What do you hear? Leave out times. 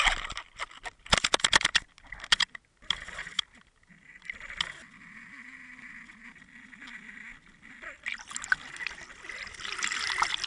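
Water sloshing and gurgling over an underwater camera housing towed on a trolling line.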